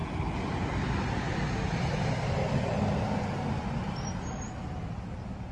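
Bus driving past: engine and tyre rumble that builds to a peak about halfway through and then fades away.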